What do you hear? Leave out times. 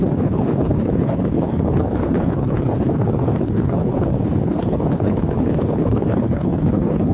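Steady wind rushing across the microphone: a loud, even, low rumble with no distinct events.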